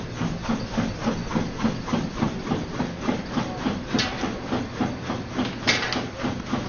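Factory machinery running with a fast, even knocking rhythm of about five beats a second over a steady low hum, with short hissing bursts about three and a half and five and a half seconds in.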